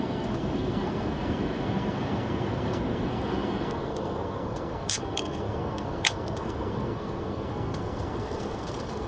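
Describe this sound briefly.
Steady rumble of a moving train heard from inside the passenger carriage.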